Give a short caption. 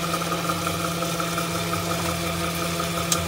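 A small motor humming steadily.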